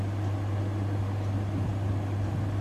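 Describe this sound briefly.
A steady low hum running at an even level, with a faint hiss above it.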